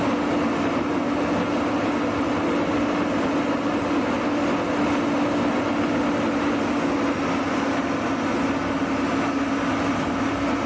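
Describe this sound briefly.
The diesel engine of a Gomaco GT-6300 slipform machine running steadily at a constant speed.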